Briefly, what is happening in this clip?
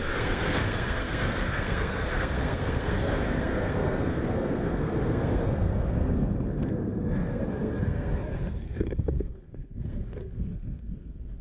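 Wind rushing over a helmet camera's microphone during a parachute descent under canopy.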